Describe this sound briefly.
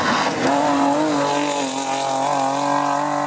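Rally cars at full throttle, passing one after another on a closed stage. The engines rev up and down sharply through gear changes and lifts, with tyre squeal at times. The last pass is a Mitsubishi Lancer Evo X.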